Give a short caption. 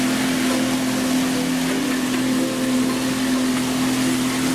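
A houseboat's motor running steadily under way, a constant hum, over the rushing of water churned up in the wake.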